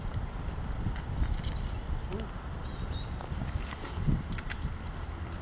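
Handling noise from a hand-held camera sweeping over the grass: a steady low rumble with scattered light clicks and knocks, and one slightly louder bump about four seconds in.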